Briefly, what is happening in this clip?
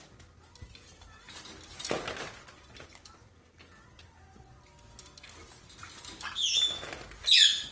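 Hawk-headed parrot bathing in a plastic water bowl: splashing and flapping of wet wings in the water, in several short bursts.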